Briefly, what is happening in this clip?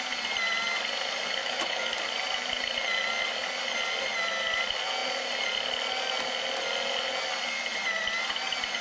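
Small electric motor of a BMW R90S engine plastic model running, driving the model's plastic gears and moving parts with a steady whine that wobbles slightly and regularly in pitch.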